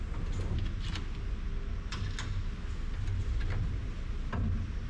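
Irregular light metallic clicks and taps as steel bracing bars and bolts of a lifting frame are handled in a car body shell, over a low steady hum.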